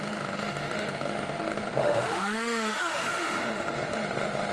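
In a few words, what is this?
chainsaw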